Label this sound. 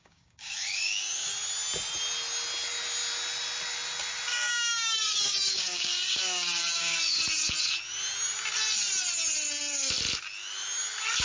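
rotary tool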